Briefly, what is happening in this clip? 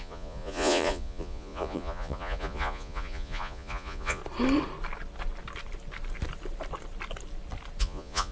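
Close-miked chewing of grilled eel: a long run of small wet mouth clicks with occasional louder bites and crunches.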